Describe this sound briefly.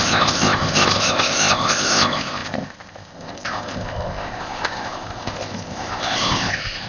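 Electric motor and two-speed gearbox of an RC4WD Trail Finder 2 scale crawler whining, the pitch rising and falling as the throttle is worked to crawl the truck over wet rocks.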